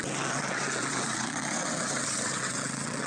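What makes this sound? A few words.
ATV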